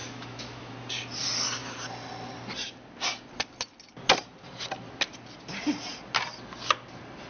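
Handling noise from paper and plastic packaging: a rustle, then a scattered series of sharp clicks and taps, over a steady low electrical hum.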